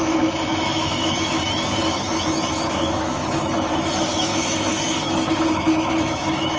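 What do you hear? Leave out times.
Dick SM-111 electric knife sharpening machine running with a steady motor hum while a knife blade is ground against its wheel.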